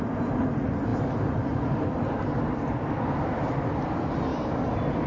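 Jet engines of a four-engine Boeing 747 freighter passing low overhead: loud, steady jet noise with a deep rumble.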